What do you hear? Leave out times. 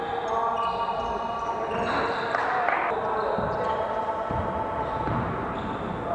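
Game sound from an indoor basketball court: a ball bouncing on the floor, with players' voices calling out across the hall.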